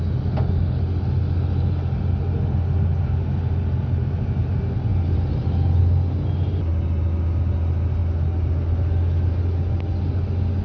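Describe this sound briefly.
A moving vehicle's engine drone and tyre noise heard from inside the cab.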